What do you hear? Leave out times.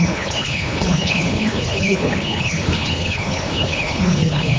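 A chorus of small birds chirping and twittering steadily, many short high calls overlapping throughout.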